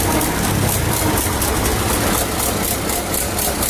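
1970 Belarus tractor's diesel engine running at low speed as the tractor drives slowly, with a regular clatter of about five beats a second.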